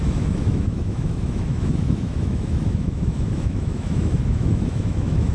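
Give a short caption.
A car driving along a highway: a steady low rumble of road and wind noise with no changes.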